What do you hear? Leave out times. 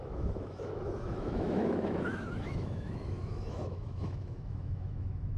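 Arrma Outcast 8S EXB RC truck driving over rough off-road ground.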